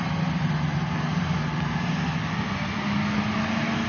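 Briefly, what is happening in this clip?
Self-propelled forage harvester and tractors chopping and hauling maize for silage, heard from across the field.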